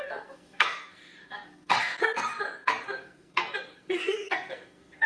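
A young woman laughing hard in short, breathy, cough-like bursts, about two a second.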